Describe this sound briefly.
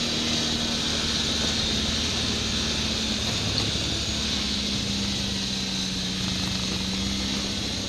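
ATV engine running steadily on a trail ride.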